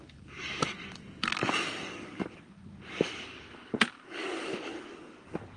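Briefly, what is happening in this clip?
A hiker's footsteps crunching irregularly, with a few sharp clicks and sniffing breaths between them.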